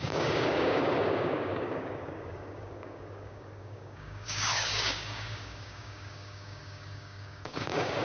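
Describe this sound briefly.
Consumer firework battery going off.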